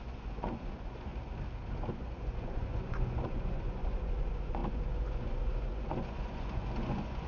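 Inside a car driving on a rain-soaked road: a steady low rumble of engine and tyres with rain hiss. A windscreen-wiper knock comes about every second and a half.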